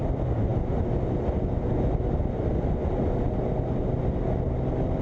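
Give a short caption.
Suzuki Hayabusa's inline-four engine pulling up through the gears.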